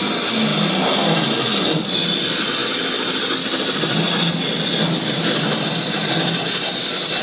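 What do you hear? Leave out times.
Plasma cutter torch hissing steadily as it cuts steel plate on a CNC table.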